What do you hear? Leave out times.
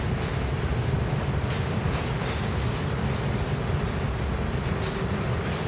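NYC Subway R32 cars running through a station: a steady low rumble of wheels with repeated clicks over the rail joints.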